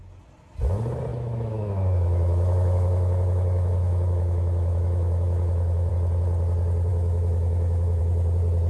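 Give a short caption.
Audi RS7's twin-turbo V8 starting up through a catless valvetronic aftermarket exhaust.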